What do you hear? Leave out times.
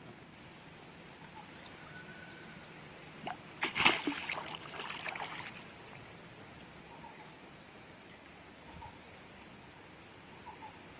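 Water splashing and sloshing around a cast net being hauled in through shallow stream water, with scattered small drips.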